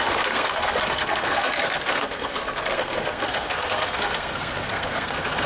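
Bullock cart rolling past: a rapid, continuous rattling clatter from the cart and its team.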